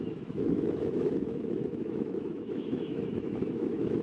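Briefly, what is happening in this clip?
Wind buffeting the microphone.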